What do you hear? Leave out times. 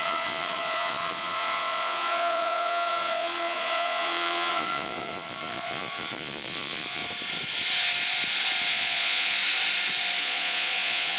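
Swing blade sawmill's circular blade sawing a pine log, a loud steady whine with several held tones.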